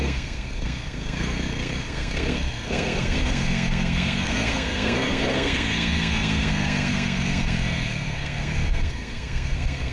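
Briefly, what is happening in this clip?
Enduro motorcycle engine revving hard over rough ground, its pitch rising and falling with the throttle.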